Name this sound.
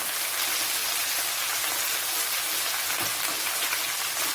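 frying food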